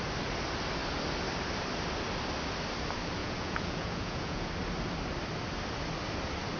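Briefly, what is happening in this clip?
Steady rushing of a mountain torrent, water pouring over small cascades into a pool.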